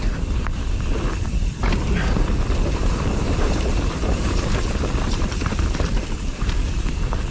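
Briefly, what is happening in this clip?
Wind rushing over the microphone and mountain bike tyres rumbling over a rough trail during a descent, with the bike clattering over bumps a few times.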